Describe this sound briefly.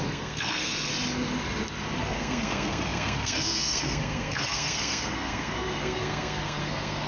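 Automatic heat shrink wrap packing machine working through a cycle.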